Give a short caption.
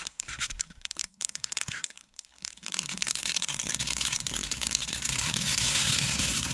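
Hardwood campfire being coaxed along.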